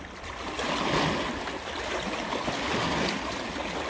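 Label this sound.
water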